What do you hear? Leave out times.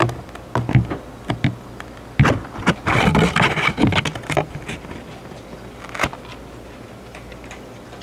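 Cardboard Funko Pop box being pulled apart by hand: a busy run of sharp crackles and clicks with several longer scrapes as glued panels are peeled from each other.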